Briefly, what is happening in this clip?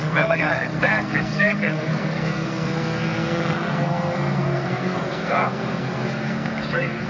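Several junior sedan speedway cars running around a dirt oval: a steady layered engine drone with revs rising and falling as cars pass through the turns. A distant public-address voice comes and goes over it.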